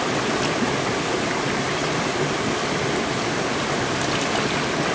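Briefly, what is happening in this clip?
Shallow rocky stream running, a steady rush of water.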